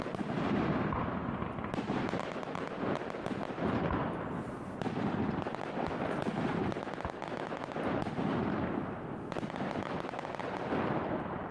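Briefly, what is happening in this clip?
Fireworks display: aerial shells bursting in quick succession amid dense crackling, the pops and bangs coming thick and fast with no let-up.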